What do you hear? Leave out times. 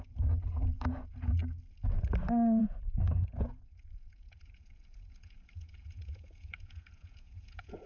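Muffled underwater sound heard through an action camera's waterproof housing.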